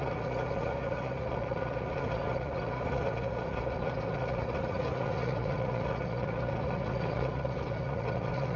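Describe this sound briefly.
Polaris RZR XP 1000 side-by-side's twin-cylinder engine running at a steady pace while cruising along a dirt road, with no change in revs.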